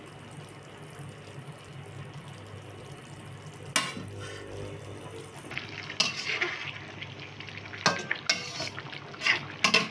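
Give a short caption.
Metal spatula stirring food in a stainless steel wok, scraping and clinking against the pan over and over, over a steady simmering sizzle.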